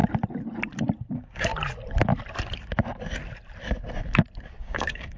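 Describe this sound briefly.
Underwater gurgling of air bubbles and water churned by a swimmer's arm movements, with many irregular knocks and splashes.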